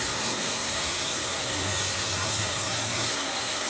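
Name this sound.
background noise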